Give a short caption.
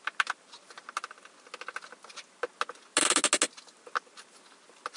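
A spoon scraping and tapping in a plastic mixing bowl and a hand working flour and eggs into a stiff dough: a steady run of small clicks and scrapes.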